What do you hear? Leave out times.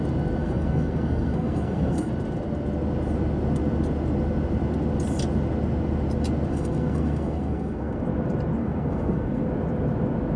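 Steady cabin noise of a Boeing 737-800 in flight.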